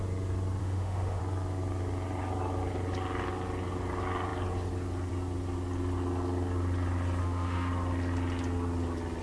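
Steady low electrical hum with several fainter tones above it, from a running 1966 Sylvania tube color television. It drops a little in level near the end.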